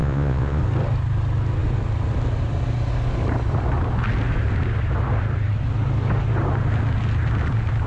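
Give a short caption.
Onboard sound of a sport motorcycle riding at speed: heavy wind rumble on the microphone over the steady running of the engine, with gusty swells in the wind noise.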